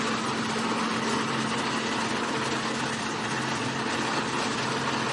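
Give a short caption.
Steady machine noise from a die-formed hard candy production line, its motors and cooling fans running with a constant low drone under an even whirr.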